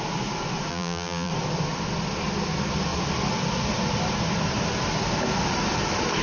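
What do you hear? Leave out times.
A mechanical fan running steadily, growing slowly louder.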